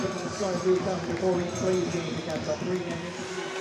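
Indistinct speech over low background noise. The background noise stops shortly before the end.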